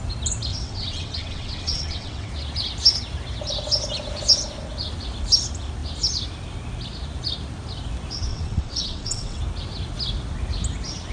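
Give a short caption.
Small songbirds chirping again and again, faintly.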